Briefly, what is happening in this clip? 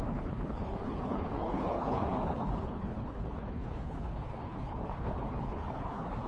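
Street traffic.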